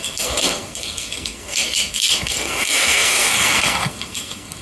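Small die-cast toy cars clicking against one another as they are set down in a row, with a rustle lasting about a second a little past the middle.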